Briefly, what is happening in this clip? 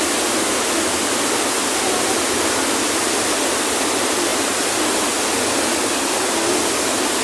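Waterfall pouring down a rock chute into a gorge: a loud, steady rush of falling water with a strong hiss.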